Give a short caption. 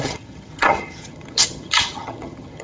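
Water running from an instant hot-water tap into a ceramic mug.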